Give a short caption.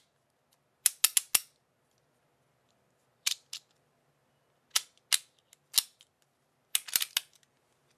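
Mr. Wang Battle Master stainless steel cocking fidget slider being racked over and over: sharp metallic clicks and snaps in quick clusters of two to four.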